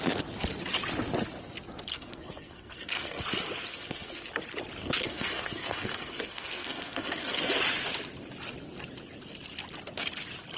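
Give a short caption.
Sea water sloshing and splashing against a small outrigger boat's hull and bamboo floats, with scattered knocks.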